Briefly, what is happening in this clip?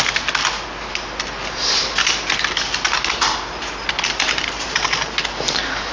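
Computer keyboard typing: irregular runs of quick key clicks, fairly faint.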